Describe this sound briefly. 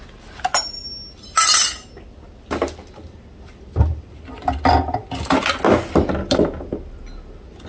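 Irregular clinks, clicks and knocks of pliers and cutters at work on a top-loading washing machine's motor, metal base plate and wiring as it is dismantled for scrap.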